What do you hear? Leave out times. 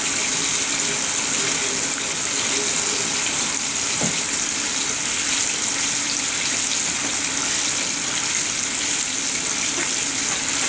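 Flour-dredged chicken deep-frying in a saucepan of hot oil: a steady, dense sizzle and bubbling.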